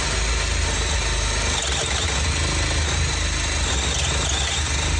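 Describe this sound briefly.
A drill spinning a PVC hub saver that reams the old pipe out of a PVC drain fitting's socket, the plastic squealing as it is cut.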